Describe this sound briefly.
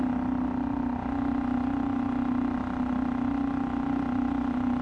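A kayak's small motor running steadily under way, with a constant engine tone.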